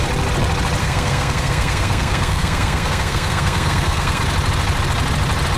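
Small wooden fishing boat's engine running steadily under way, a dense low rumble, with water and wind rushing past the hull as a constant hiss.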